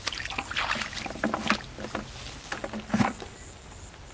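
Muddy water splashing and sloshing as a person wades through a shallow pool and feels in the mud with bare hands. The splashes are irregular, with a louder one about three seconds in.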